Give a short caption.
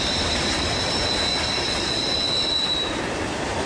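Freight train cars rolling past at speed: a steady rumble of wheels on rail with clacking over rail joints.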